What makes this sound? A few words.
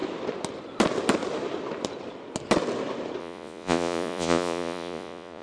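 fireworks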